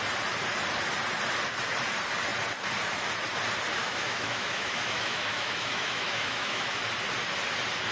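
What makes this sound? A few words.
rain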